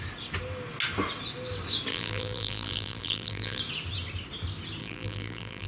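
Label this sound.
air rifle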